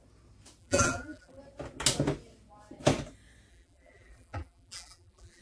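Kitchen utensils knocking and scraping against a speckled enamel saucepan of thick cornmeal mush. A handful of separate clanks from the whisk and spatula are followed near the end by a quick run of light taps.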